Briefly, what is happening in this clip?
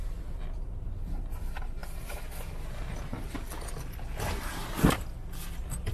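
Car cabin noise while driving slowly in traffic: a steady low rumble of engine and tyres.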